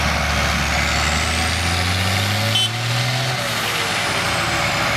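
Tractor engine driving a sugarcane grab loader, running steadily as the loader's boom holds up a bundle of cane. The engine note climbs about two seconds in and drops back around the middle, while a faint high whine rises and falls alongside it.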